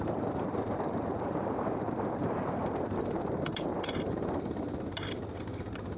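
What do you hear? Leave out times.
Stels ATV 800D quad bike on the move, its engine running steadily under continuous ride noise.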